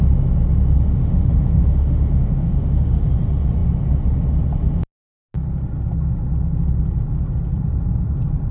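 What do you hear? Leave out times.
Steady low rumble of engine and tyre noise heard from inside a moving vehicle on a road.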